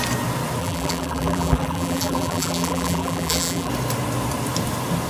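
Battered banana fritters sizzling in hot oil in a wok, with metal tongs clicking against the pan a few times as pieces are lifted out. A dull thump a little under one and a half seconds in is the loudest sound.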